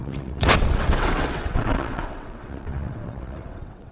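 Controlled detonation of explosive ordnance during mine clearance: one sharp blast about half a second in, followed by a long rumbling echo that slowly fades.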